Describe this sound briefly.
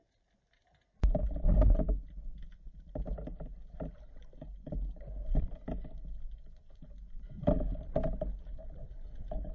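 Underwater noise picked up through a speargun-mounted camera's housing as a diver swims.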